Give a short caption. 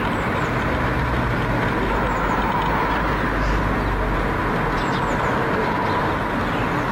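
Steady outdoor rumble of distant traffic.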